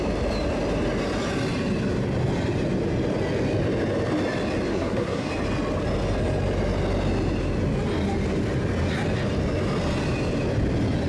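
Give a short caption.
Norfolk Southern intermodal freight train's cars rolling past at speed: a steady loud rumble of steel wheels on rail, with scattered clicks over rail joints and some faint high wheel squeal.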